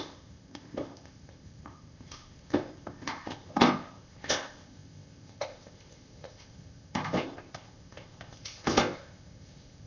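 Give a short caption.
Plastic clicks and knocks of a food processor's lid and feed-tube pusher being fitted and locked onto the bowl: a dozen or so sharp separate clicks.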